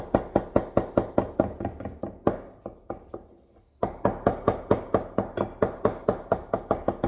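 Wooden utensil beating banana pancake mixture in a bowl, knocking against the bowl about six times a second. It stops for about a second and a half near the middle, then starts again.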